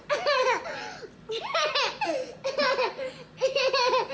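A toddler laughing in high-pitched shrieks, about four bursts, each falling in pitch.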